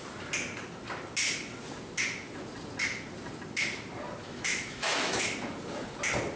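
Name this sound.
finger snapping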